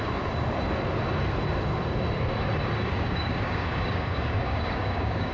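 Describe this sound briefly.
Boeing 767-300 airliner's jet engines running loudly as it rolls out on the runway after landing, with a thin steady high whine throughout.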